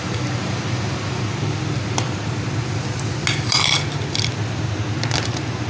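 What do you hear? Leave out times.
A metal spoon clinking a few times against a clay bowl and the foil as roasted nuts and raisins are spooned onto meat. The clicks are short and scattered.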